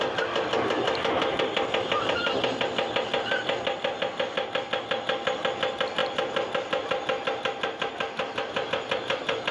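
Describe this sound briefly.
CAT D9R bulldozer working.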